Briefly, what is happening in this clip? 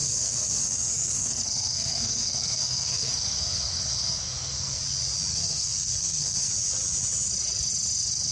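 Steady, high-pitched chorus of forest insects shrilling without a break, with a faint low rumble and a few soft ticks underneath.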